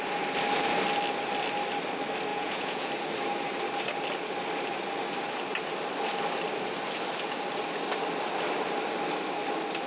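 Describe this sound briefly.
Cabin noise on the upper deck of an Airbus A380 taxiing after landing: a steady rush of engine and airframe noise.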